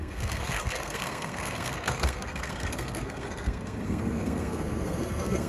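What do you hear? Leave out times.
A 16mm-scale garden-railway train, a PDF Models Ernie locomotive with slate wagons, running on the track: a faint rattle of wheels and motor.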